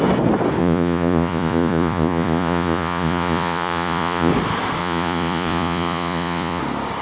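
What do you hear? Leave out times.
Jet engines of an Airbus A319 airliner climbing away after takeoff: a deep, steady rumble that slowly fades as the aircraft recedes.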